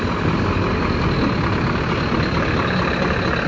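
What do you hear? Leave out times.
Scania heavy-haul truck pulling a long low-loader trailer slowly past, its diesel engine running loudest as the cab goes by.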